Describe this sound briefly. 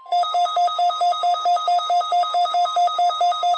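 A steady tone.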